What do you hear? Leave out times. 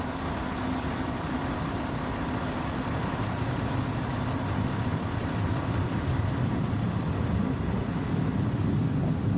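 A train's engine running steadily at idle, a constant hum.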